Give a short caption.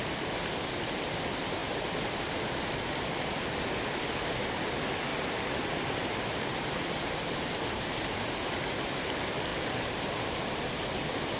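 Steady rushing of river water washing against the boulders at the water's edge.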